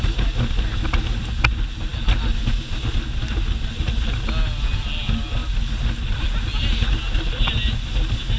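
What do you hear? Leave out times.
Speedboat running fast over choppy water: a steady engine drone with wind and spray.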